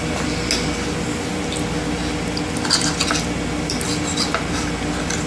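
Metal fork cutting into soft lasagna on a ceramic plate, with a few light clicks and scrapes of the fork against the plate.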